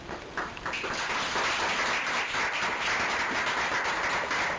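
Audience applauding, a dense clatter of hand claps that starts about a second in.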